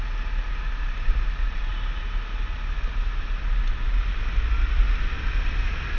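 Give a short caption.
Wind rumbling on the microphone of a handlebar-mounted camera on a moving bicycle, over a hiss of city traffic.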